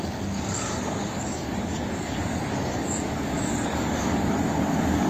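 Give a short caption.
Electric locomotive-hauled passenger train approaching from a distance: a low, even rumble that grows steadily louder.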